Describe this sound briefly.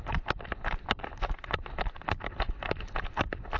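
A horse running fast on sand, heard from the rider's chest: a rapid, continuous patter of hoofbeats with a steady low rumble of wind on the microphone beneath.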